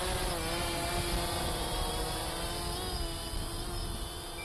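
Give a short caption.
DJI Phantom 3 Standard quadcopter hovering close by, its propellers humming with a pitch that wavers up and down as it holds position and shifts, with wind rumbling on the microphone. A short high beep.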